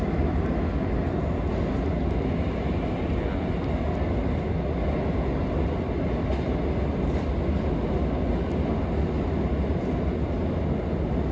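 Lisbon Metro train running through a tunnel, heard from inside the carriage: a loud, steady rumble of wheels on rails and traction motors.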